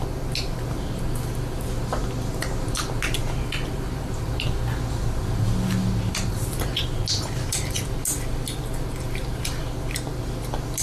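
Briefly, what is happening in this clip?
A child biting and chewing a fish-shaped Korean ice cream sandwich: quiet, scattered mouth clicks and smacks.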